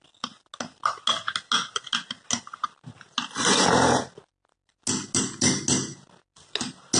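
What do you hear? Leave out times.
Spoon stirring coffee in a mug, clinking rapidly against the sides in three bouts.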